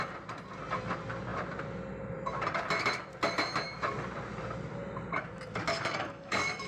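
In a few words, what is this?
hydraulic breaker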